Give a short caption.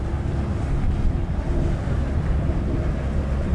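Wind buffeting the microphone: a steady low rumbling noise with a faint hum beneath it.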